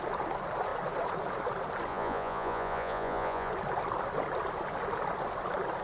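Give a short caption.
River water rushing steadily, an even, unbroken wash of flowing water.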